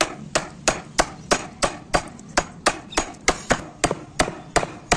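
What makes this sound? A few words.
chisel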